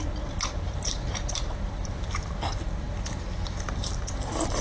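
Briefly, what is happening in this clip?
Close-up eating sounds: a person chewing and sucking on chewy octopus coated in chili oil, with wet, sticky mouth clicks throughout.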